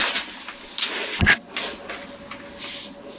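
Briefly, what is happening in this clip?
Hands working bicycle cables and housing: irregular rustling, scraping and small clicks.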